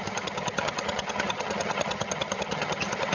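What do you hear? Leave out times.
Sears Suburban garden tractor engine running under load as the tractor works a rear blade through trench dirt.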